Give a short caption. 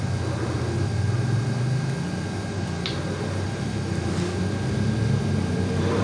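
Distant engine of a small motor vehicle outside, a low drone that slowly grows louder with a wavering pitch; it sounded like a four-wheeler, and a neighbour's car was the other guess.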